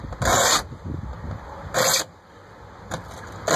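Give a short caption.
Hand-held blade scraper dragged over a truck door panel, stripping the chalky gray oxidized layer back to the red.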